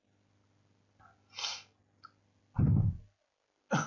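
A person's breathing noises: three short, sharp breaths or sniffs about a second apart, between stretches of near silence.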